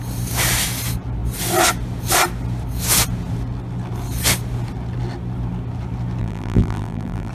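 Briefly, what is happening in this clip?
Five short hissing bursts of air or spray.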